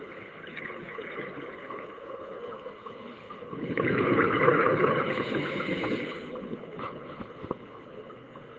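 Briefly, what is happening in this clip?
Scuba regulator breathing heard underwater.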